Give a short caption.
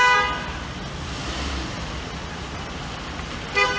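Car horn honked by an impatient driver.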